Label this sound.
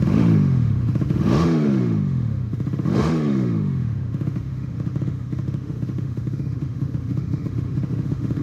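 motorcycle engine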